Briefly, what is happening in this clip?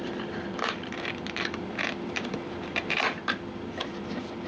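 Cardboard product box handled and turned in the hands: scattered crackles and taps as the cardboard flexes under the fingers.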